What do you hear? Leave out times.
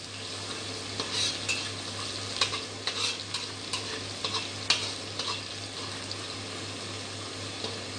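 Chopped garlic sizzling in hot oil in a black wok, with a slotted metal spatula stirring and clicking against the pan.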